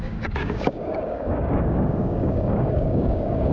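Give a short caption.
Skateboard in use for a frontside pop shove-it.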